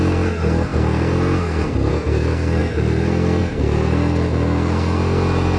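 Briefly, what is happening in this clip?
Yamaha Grizzly 700 ATV's single-cylinder engine running under throttle off-road. Its note mostly holds steady.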